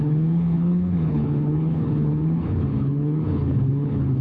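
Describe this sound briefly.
1999 Polaris trail snowmobile's two-stroke engine running as it rides along, its pitch rising and falling with the throttle.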